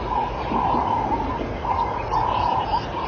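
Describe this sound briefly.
Birds calling in the bush: a call at a clear middle pitch repeated over and over, with a few short high chirps, over a steady hiss.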